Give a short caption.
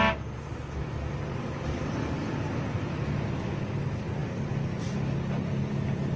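Bus engine running steadily, heard from the driver's cab.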